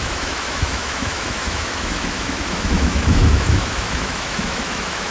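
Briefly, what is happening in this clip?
Heavy rain falling steadily.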